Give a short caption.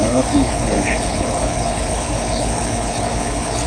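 Outdoor ambience with a steady insect chorus of crickets under a low rumble.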